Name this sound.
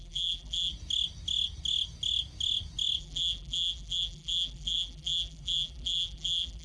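cricket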